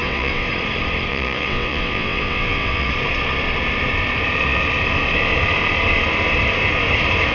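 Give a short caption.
Motorcycle engine running steadily at trail-riding speed, its note rising and falling a little.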